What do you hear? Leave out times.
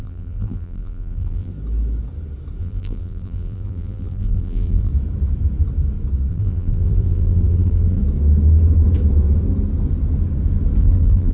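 Low engine and road rumble of a car driving on city streets, heard from inside the car.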